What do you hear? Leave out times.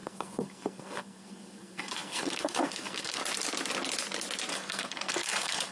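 Plastic packaging crinkling and crackling as it is handled.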